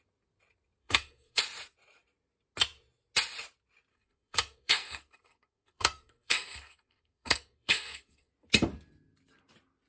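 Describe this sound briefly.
Hand-held air punch punching holes along a flat steel strip.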